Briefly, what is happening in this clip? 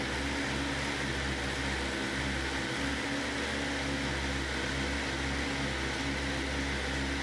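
A BMW S 1000 RR's inline four-cylinder engine idling steadily.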